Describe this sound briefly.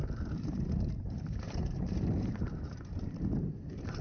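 Mountain bike ridden fast down a dirt trail: a continuous low rumble of tyres on dirt and wind on the microphone, with frequent short rattles and knocks of the bike over bumps.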